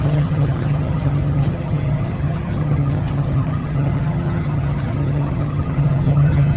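Vehicle engines running, a low steady rumble that grows louder near the end.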